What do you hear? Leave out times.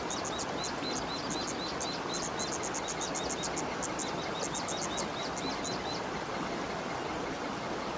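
Steady rush of a waterfall with songbirds calling over it.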